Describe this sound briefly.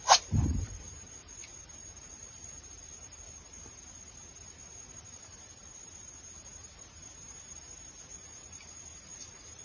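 Steady high-pitched chorus of insects droning without a break.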